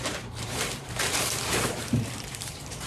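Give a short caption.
Plastic shopping bag rustling and crinkling as groceries are lifted out of it, with a couple of light knocks as items are set down.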